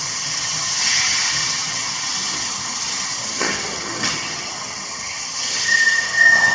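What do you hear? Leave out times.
Steady hiss of hot-spring water running into the bath.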